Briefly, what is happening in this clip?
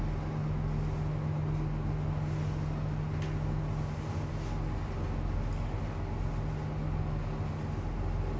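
Otis passenger lift car travelling upward: a steady low hum and rumble of the moving car.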